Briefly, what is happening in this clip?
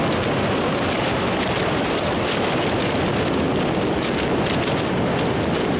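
Steady wind rushing over the camera microphone during a tandem parachute descent under an open canopy.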